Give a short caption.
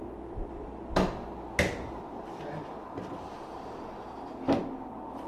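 Handling noise: about five sharp clicks and knocks.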